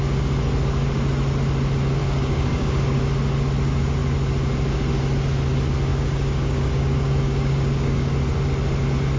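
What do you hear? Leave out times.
Helicopter in cruising flight heard from inside the cabin: a loud, steady drone of engine and rotors with a constant low hum.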